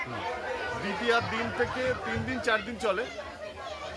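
A man talking, with other people chattering in the background.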